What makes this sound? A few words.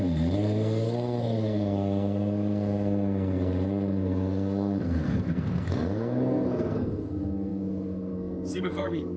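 car engine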